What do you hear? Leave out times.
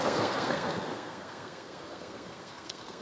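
Small sea waves washing in and out over the sandy shallows at the water's edge.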